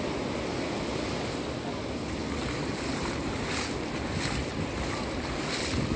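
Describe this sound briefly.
Ocean surf breaking and washing up on a sandy beach in a steady roar, with wind rushing over the microphone in a few brief gusts.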